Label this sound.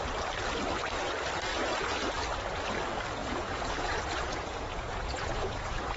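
paper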